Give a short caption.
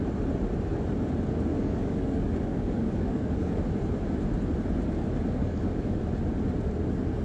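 Steady road and engine noise inside a moving car's cabin while cruising.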